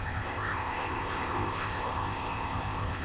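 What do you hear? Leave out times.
Mud Dog 1000 hydro-excavator vacuuming spoil out of a hole through its suction tube: a steady rush of air, water and gravel going up the tube, over the steady low hum of the machine's engine and vacuum blower.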